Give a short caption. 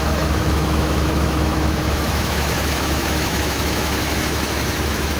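Ford Transit van's engine idling steadily, a constant low hum under an even hiss.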